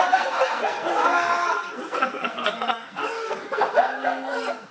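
A group of people laughing and chuckling, several voices overlapping in loud bursts of laughter.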